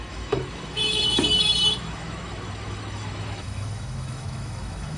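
A vehicle horn honks once for about a second, high-pitched and steady, over a steady low rumble, with a sharp knock just before it.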